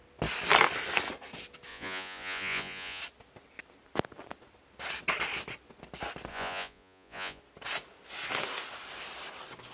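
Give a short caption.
Fingertips scratching and rubbing over the taut inflated vinyl of a kids' inflatable pool, in irregular short strokes with a few sharper taps.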